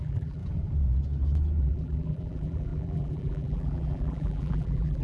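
Maruti Suzuki Ritz's 1.2-litre four-cylinder petrol engine pulling under hard acceleration from a launch with the AC switched off, heard from inside the cabin. It is a loud, steady low engine drone mixed with rising road noise.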